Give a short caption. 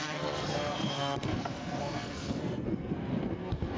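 Propeller-driven aerobatic plane making low passes.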